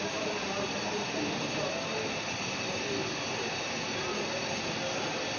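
Recorded jet-engine sound played over a model airport's loudspeakers: a steady hiss and whine that stays even throughout, with crowd chatter underneath.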